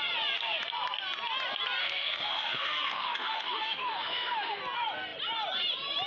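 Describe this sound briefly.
Spectators and players yelling and cheering over one another as runners advance in a softball game.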